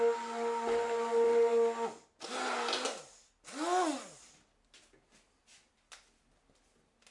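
Hand-held stick blender puréeing potato soup in a stainless steel pot, its motor whining steadily, then switched off about one and a half seconds in. Two short pulses follow, each spinning up and winding down, then a few faint clicks.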